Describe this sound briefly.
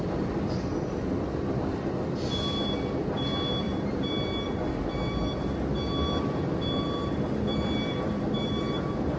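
Continuous heavy rumble of an iron-ore gyratory crusher and dump trucks working.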